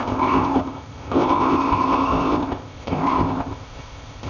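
Red portable industrial sewing machine stitching a French seam through upholstery fabric. It runs in three spurts with short stops between them and stops about three and a half seconds in.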